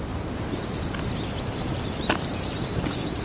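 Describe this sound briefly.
Small birds chirping, many short high calls scattered over a faint outdoor hush.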